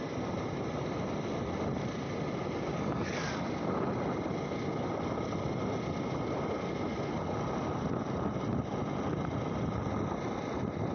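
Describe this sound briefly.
A vehicle's engine running steadily with road and wind noise while travelling at a constant pace.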